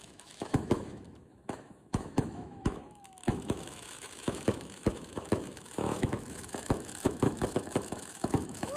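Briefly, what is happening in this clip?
Consumer fireworks going off: fountains and aerial items crackling and popping in quick succession.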